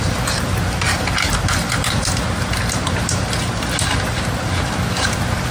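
Cat chewing small Churu Bits treats picked up off the rug: faint, irregular crisp crunching clicks, a cluster of them about a half to two seconds in, then single ones spaced out, over a low steady room hum.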